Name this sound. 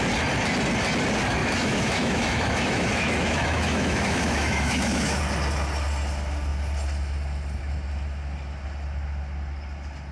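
passenger train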